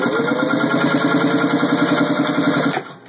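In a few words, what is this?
sewing machine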